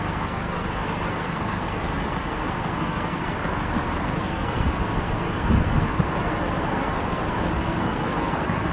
Berlin: Vermessungspunkt Friedel- / Pflügerstraße - Klangvermessung Kreuzkölln ::: 09.12.2012 ::: 05:41
Berlin, Germany, 9 December 2012, ~06:00